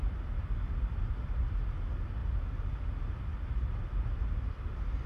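Steady low rumbling background noise with a faint hiss and no distinct events.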